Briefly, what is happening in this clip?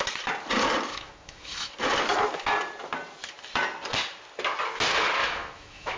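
Irregular knocking and scraping of a chimney inspection camera head rubbing against the flue tile liner as it is lowered down a heating flue.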